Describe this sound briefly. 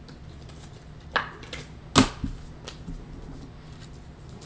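A low steady hum broken by a handful of light, sharp clicks and taps.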